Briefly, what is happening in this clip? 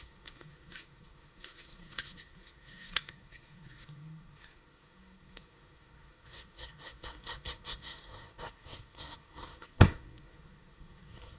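Pressed eyeshadow being scraped and crumbled out of its palette pans with a pointed tool: a long run of small clicks, scratches and crunches.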